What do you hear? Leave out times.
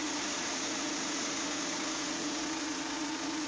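Centrifugal blowers and their electric motors running in a biomass gasifier plant: a loud, steady machine drone with a constant hum tone running through it.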